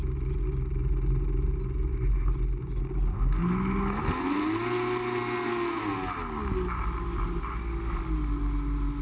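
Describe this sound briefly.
Yamaha jet ski's two-stroke three-cylinder engine running at speed, its note rising and falling several times as the throttle is opened and eased, with water rushing and spraying past the hull.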